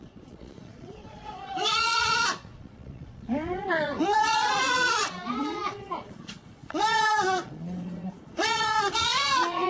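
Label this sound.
goat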